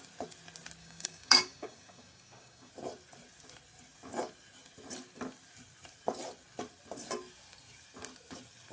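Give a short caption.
A spoon stirring and scraping fried onions and spice masala in an aluminium pot.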